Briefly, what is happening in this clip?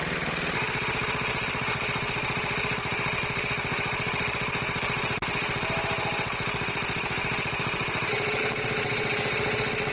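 Honda Z50 minibike's small single-cylinder four-stroke engine running, its pitch rising and falling as it is revved and ridden.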